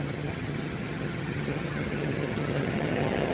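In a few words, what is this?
ambient noise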